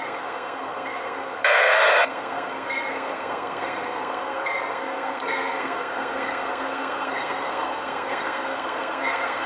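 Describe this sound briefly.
Amtrak P42DC diesel locomotive sounding its horn as it approaches.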